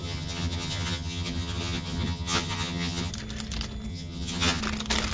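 Plastic zip bags of small parts crinkling and rustling as they are handled, with quick light clicks and taps.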